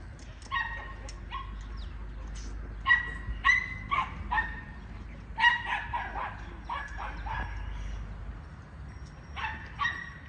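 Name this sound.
dog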